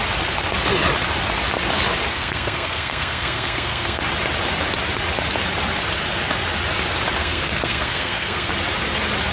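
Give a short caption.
Steady even outdoor hiss, rain-like.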